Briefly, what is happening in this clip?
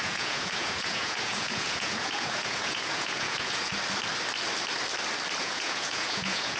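Audience applauding.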